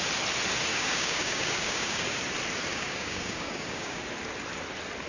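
Water rushing as it pours off a concrete drainage channel into a pond: a steady hiss that fades gradually over the last couple of seconds.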